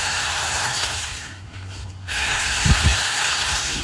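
Saker 4-inch 20-volt cordless mini electric chainsaw running in two bursts while cutting blackberry canes. The motor and chain sound dies away about halfway through, then starts again a little after two seconds in.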